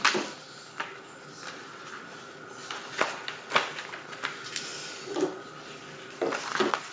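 Handling noise of unboxed kit parts on a wooden tabletop: scattered clicks and knocks with plastic-bag rustling as a bagged part and a black power adapter with its cord are picked up and moved, with a cluster of knocks near the end.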